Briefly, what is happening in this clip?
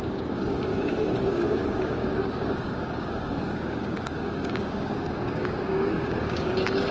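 Electric tram and trolleybus running on a city street.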